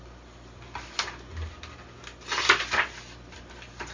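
Picture-book pages being turned and handled: a short paper rustle about a second in, then a longer, louder rustle around the middle, over a faint steady room hum.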